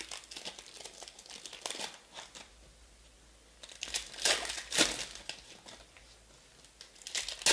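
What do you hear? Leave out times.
Foil wrappers of 2019 Panini Certified football card packs being crinkled and torn open by hand, in irregular clusters with quieter gaps.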